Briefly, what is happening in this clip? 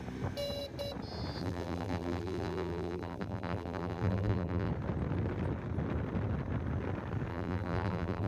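Wind rush and road noise from a moving motorcycle.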